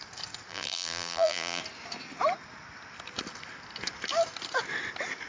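Keys jangling and clicking against an aluminium drink can, with sharp metallic cracks about half a second in and again about four seconds in, as the can is punched open and cracked to be shotgunned.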